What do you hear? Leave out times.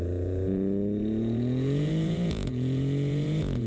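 2024 Maserati GranTurismo Modena's twin-turbo Nettuno V6 exhaust, heard close to the quad tailpipes, revving and accelerating in several pulls whose pitch climbs and falls.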